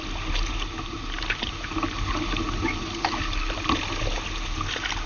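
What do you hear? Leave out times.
A kayak paddled through a dense bed of lily pads: paddle strokes and water sounds, with scattered light ticks and rustles as the leaves brush the hull, over a steady low rumble.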